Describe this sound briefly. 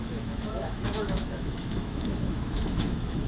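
Duquesne Incline funicular car climbing its track on the hauling cable: a steady low rumble with frequent irregular clicks and rattles from the car and rails.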